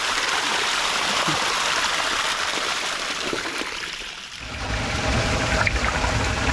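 Water rushing and splashing through a homemade sieve pre-filter. A little over halfway in, a low steady hum from the pump feeding the sieve joins the flowing water.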